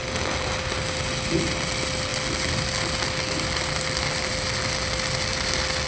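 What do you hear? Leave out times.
Stick welding arc from a 309 stainless electrode on carbon steel plate at 70 amps.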